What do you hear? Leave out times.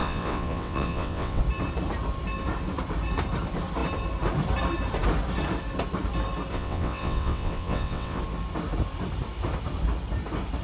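Norfolk & Western 4-8-0 steam locomotive No. 475 running, heard from its front end: a steady rumble and hiss.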